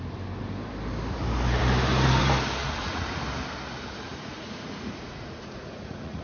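A car driving past close by on a wet road: the tyre hiss and engine noise swell to a peak about one and a half seconds in, then fade as it moves away.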